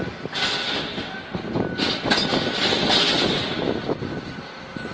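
Gusty wind buffeting the microphone, swelling into a strong gust midway and easing near the end.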